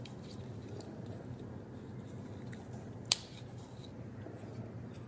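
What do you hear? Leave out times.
Stiff printed card being folded and handled, its paper tabs pushed into slots: soft crinkling and scratching with sharp clicks now and then, over a faint steady low hum.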